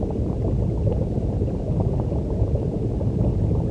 Soundscapes > Nature
Small Creek Runs over Sand Bank
A gentle geophone recording of a small creek running over a tiny shore of small pebbles. Recorded using LOM Geophone Zoom F3 recorder